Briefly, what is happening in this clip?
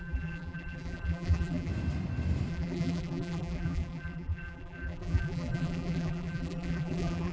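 Union Pacific double-stack container freight train rolling past.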